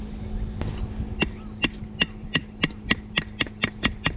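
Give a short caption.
A wooden baton knocking on the spine of a Belmont Yamato BM-164 stainless field knife to drive it down through a split of firewood. The sharp knocks come in two runs.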